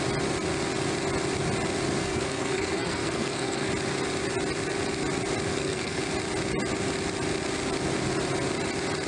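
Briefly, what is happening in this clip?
DJI F550 hexacopter's six brushless motors and propellers whining steadily in flight, heard from the camera mounted on the aircraft.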